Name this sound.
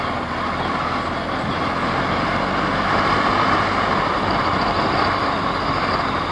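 car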